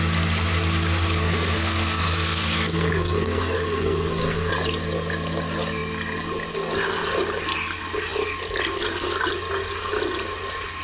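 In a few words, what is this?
water tap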